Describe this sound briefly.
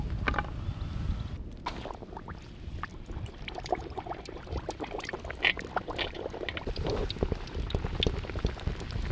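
Liquid pouring and trickling, with scattered short clicks and knocks.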